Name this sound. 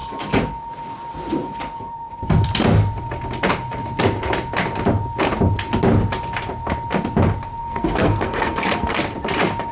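door knocking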